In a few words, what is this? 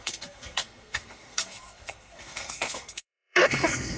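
cat and dogs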